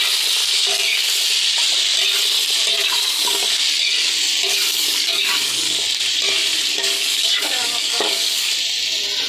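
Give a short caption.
Raw chicken feet sizzling in hot oil in a steel wok, stirred with a metal spatula that scrapes and clinks against the pan again and again.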